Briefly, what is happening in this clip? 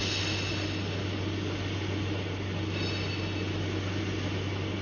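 Single-head edge milling machine running, its milling head travelling along the edge of a clamped plate, with a steady motor hum.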